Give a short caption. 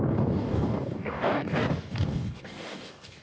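Wind rushing over a camera microphone during a fast downhill run on snow.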